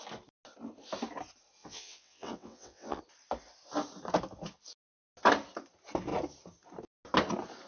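Moulded plastic wheel arch liner of a VW T5 van being flexed and pulled out of the rear wheel arch: a run of short creaks and scrapes, with the loudest about halfway through and again near the end.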